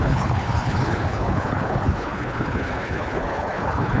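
Steady street noise of road traffic, with wind rumbling on the phone's microphone.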